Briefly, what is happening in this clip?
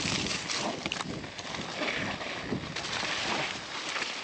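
Wind buffeting the microphone of a camera on an enduro mountain bike descending a leaf-covered dirt trail, with tyres crunching over leaves and dirt and frequent knocks and rattles from the bike over bumps.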